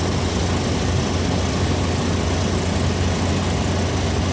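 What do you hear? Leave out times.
Kubota ER470 combine harvester running steadily as it harvests rice, its diesel engine and threshing machinery making a constant mechanical drone.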